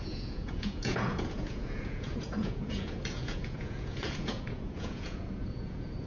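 Light, scattered clinks and clicks of a spoon against a plate of rice and crab curry, the loudest about half a second in, then a few fainter ones.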